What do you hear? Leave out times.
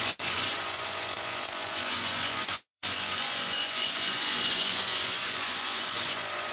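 A woodworking power tool running continuously with a steady motor hum and a rough hiss of wood being cut.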